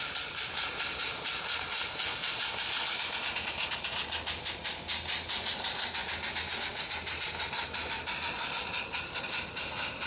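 Live-steam garden railway steam locomotive running past with its rake of bogie wagons: a rapid, regular beat at about four a second, strongest in the upper middle of the range.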